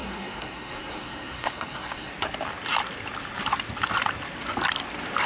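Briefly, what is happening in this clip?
Raw pork pieces being squeezed and turned by hand in sauce in a clay pot.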